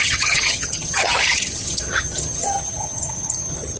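Feet wading through shallow field water, with irregular small splashes and sloshing.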